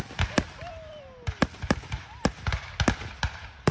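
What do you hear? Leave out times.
Aerial fireworks shells bursting in rapid, irregular succession.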